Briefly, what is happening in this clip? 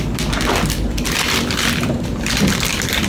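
Crinkling and crushing of a paperboard box of Nestea Wintermelon milk tea and the long strip of plastic powder sachets pulled out of it, in irregular rustling bursts.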